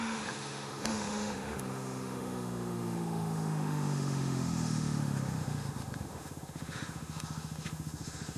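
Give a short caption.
Four-wheeler (ATV) engine drawing nearer, growing louder as its pitch climbs in steps.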